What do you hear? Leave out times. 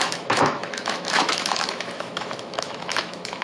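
Crinkling and rustling of a metallised anti-static bag holding a graphics card as it is handled and lifted out of its cardboard box.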